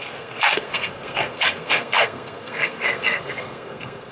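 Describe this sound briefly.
Wooden dowel rod pushed and twisted down into moist potting soil in a plastic tub, making short scratchy, gritty rustles.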